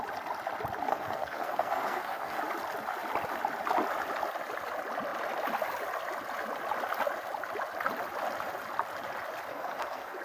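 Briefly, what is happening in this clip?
Steady splashing and churning of a pond surface thick with feeding tilapia.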